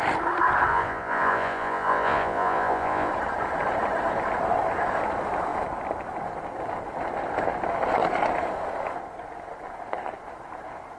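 Electric mountain bike rolling fast downhill on a wet, muddy dirt trail: a steady rush of tyre and wind noise, with one sharp knock about two-thirds through as the bike jolts, then quieter near the end as it slows.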